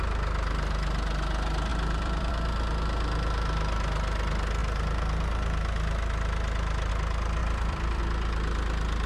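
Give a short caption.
Farmtrac 6050 2WD tractor's diesel engine running steadily under load as the tractor works through mud.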